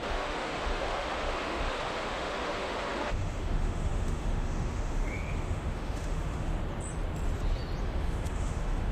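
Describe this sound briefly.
Forest ambience cut together from three takes.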